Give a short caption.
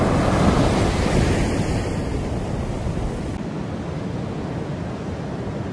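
Ocean surf breaking and washing up a sandy beach, with wind on the microphone.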